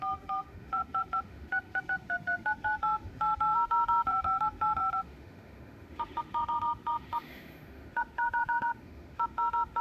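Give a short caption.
Touch-tone (DTMF) dialer beeps from a Prestigio PMT 4238 4G tablet's speaker as digits are tapped on its on-screen phone keypad. The beeps come in two quick runs.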